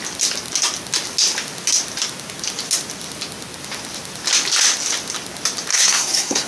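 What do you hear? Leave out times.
Crinkling and crackling of plastic with many small sharp clicks from handling.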